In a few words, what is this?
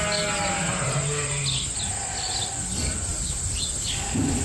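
sheep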